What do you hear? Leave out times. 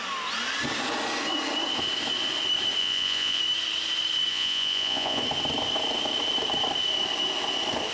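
Home-built propane gas turbine made from a Buick Grand National turbocharger, its turbine whining at a steady high pitch over a rushing roar.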